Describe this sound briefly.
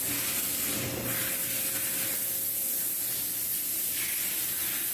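Doosan HP 4000 II horizontal machining center running, a steady hiss over a hum.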